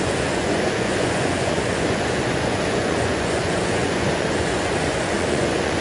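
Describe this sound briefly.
River rushing over rocks in whitewater rapids: a steady, unbroken roar of fast-moving water.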